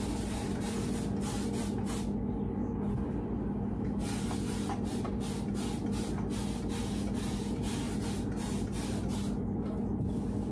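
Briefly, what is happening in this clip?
Mr. Clean Clean Freak deep cleaning mist bottle spraying in many hissing bursts, some longer and many in quick succession, with short pauses between runs, over a steady low hum.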